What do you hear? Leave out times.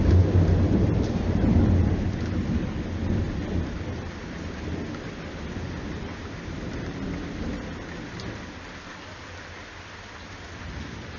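Torrential rain falling steadily.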